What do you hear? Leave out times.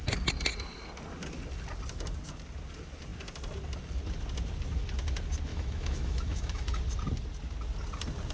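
Suzuki SJ413 Samurai driving off-road on a rough gravel track.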